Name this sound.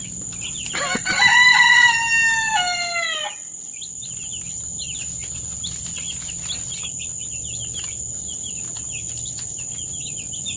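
rooster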